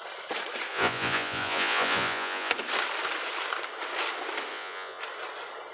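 Water rushing and sloshing in a muddy canal, an irregular hiss that is loudest in the middle, with rustling and a few clicks from grass and leaves at the bank.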